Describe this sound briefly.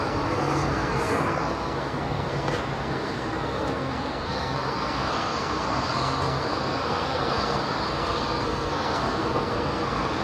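Steady city traffic noise, a constant hum of vehicles.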